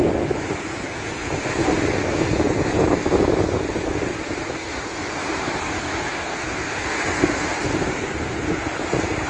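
Sea surf breaking and washing up a sandy beach among rocks, with wind buffeting the microphone.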